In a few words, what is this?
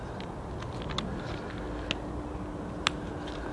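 plastic buckle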